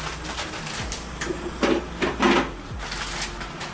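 Rice-cake packaging rustling and light knocks of the cakes being handled and laid down on a counter tray, with many short clicks and crackles.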